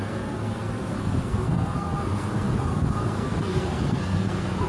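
Street traffic noise: the steady low rumble of passing cars and motorbikes on a busy road.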